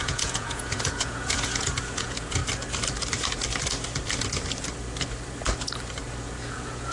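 Typing on a computer keyboard: a fast, uneven run of key clicks that ends shortly after one much louder key strike about five and a half seconds in. A low steady hum sits underneath.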